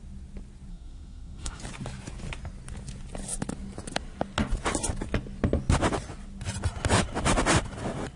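Close handling noise: scraping and rustling with scattered clicks, starting about one and a half seconds in, two hard knocks around the middle, then a stretch of scratchy rubbing.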